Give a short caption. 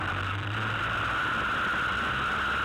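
Land Rover 4x4 engine running steadily.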